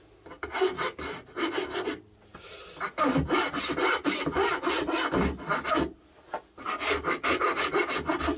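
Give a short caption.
Hand rasp cutting the arm carve into a solid wood guitar body.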